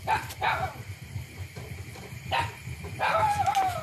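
Short, pitched animal calls: two quick ones near the start, another past halfway, and a longer wavering call that falls slightly near the end.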